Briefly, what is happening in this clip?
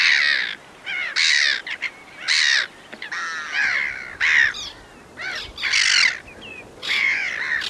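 A flock of birds calling: a quick, overlapping series of short, raspy calls from many birds at once, never pausing for long.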